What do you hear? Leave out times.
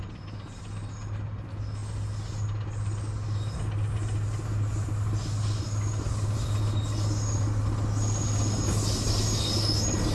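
Class 25 diesel locomotive D7659 arriving at a station, its Sulzer six-cylinder engine running with a steady low note that grows louder as it approaches and passes.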